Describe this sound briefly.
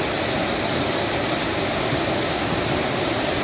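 Steady rush of fast-flowing floodwater churning around and past the stranded truck.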